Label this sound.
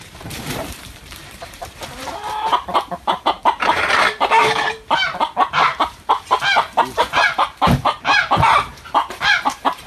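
chicken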